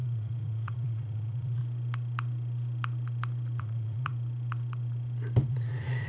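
Plastic stylus tapping and stroking on the touchscreen of an ASUS MyPal A620BT Pocket PC as letters are written into the handwriting input: light, irregular clicks about twice a second, with a duller knock near the end, over a steady low hum.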